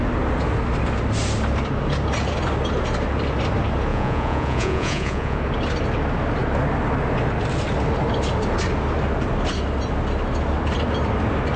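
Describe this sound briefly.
Heavy-duty tow truck's diesel engine running steadily close by, with scattered clinks and knocks of chain and rigging being handled.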